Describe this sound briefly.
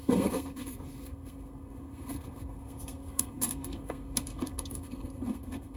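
Handling noise of an aluminium M.2 SSD enclosure being pressed into place in a car's centre-console storage bay with a Velcro command strip.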